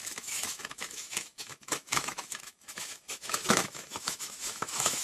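A white cardboard gimbal box being opened at the end and handled: irregular rustling, crinkling and small sharp clicks of card and packaging.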